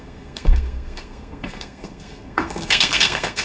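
A single low thump about half a second in, then a second of quick rapid clicking and rustling from a deck of cards being shuffled by hand.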